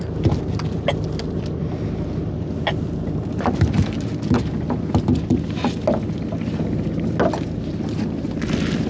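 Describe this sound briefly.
Gill net with plastic floats being hauled and handled on a small wooden boat's deck: scattered sharp knocks and taps as the net, floats and a caught fish hit the boards, over a steady low hum.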